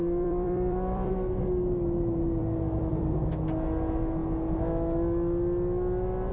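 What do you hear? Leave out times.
Porsche 911 GT3's 3.8-litre flat-six heard from inside the cabin under hard driving.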